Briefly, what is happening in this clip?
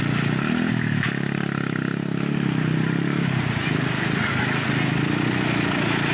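A motorcycle engine running over the rush of a surge of muddy water breaking over a road.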